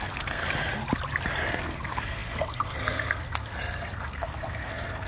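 Shallow creek water trickling and babbling over rocks, a steady flow with a few faint clicks.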